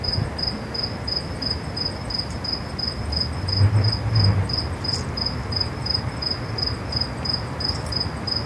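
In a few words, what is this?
cricket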